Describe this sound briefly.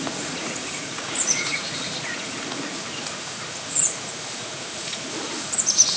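Birds chirping now and then in short high calls over quiet outdoor air.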